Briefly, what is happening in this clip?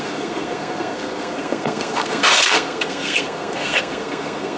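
Cardboard mailer box set down on a wooden desk with a sharp knock.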